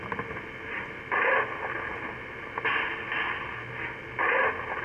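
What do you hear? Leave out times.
Model Shay steam locomotive running along garden railway track.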